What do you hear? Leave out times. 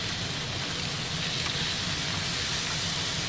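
Fluke fillets sizzling steadily in clarified butter in a hot frying pan, searing after being flipped.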